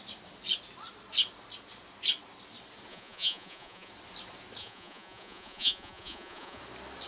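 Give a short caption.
Eurasian tree sparrows chirping.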